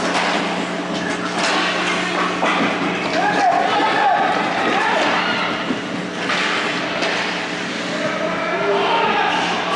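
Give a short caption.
Youth ice hockey game in an indoor rink: repeated sharp knocks and thuds of sticks, puck and players hitting the boards, over spectators' voices calling out and a steady low hum.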